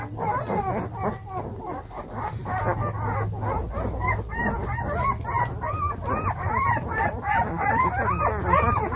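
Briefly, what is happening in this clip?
A litter of Saint Bernard puppies whimpering and yipping.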